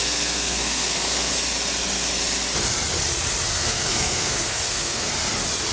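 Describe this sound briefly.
Electric pressure washer spraying water through a rotating turbo (Tornado) nozzle: a loud, steady hiss of the water jet, at times with the pump motor's steady hum underneath.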